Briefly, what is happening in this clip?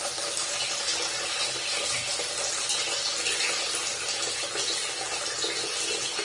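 Tap water pouring in a steady stream from a wall-mounted spout into a ceramic washbasin and draining away: an even, unbroken splashing rush.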